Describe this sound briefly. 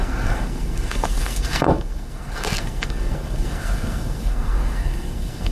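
Nylon mesh fabric rustling softly as it is handled and spread out, with a few sharp clicks scattered through.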